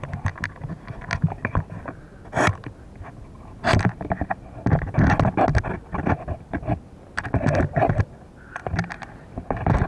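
Irregular knocks, scrapes and camera-handling bumps from climbing an aluminium ladder onto a tiled roof with the camera held in one hand.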